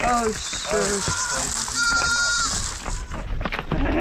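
A goat bleats in the middle: a drawn-out, wavering call. Brief voices come just before it, and a few sharp knocks follow near the end.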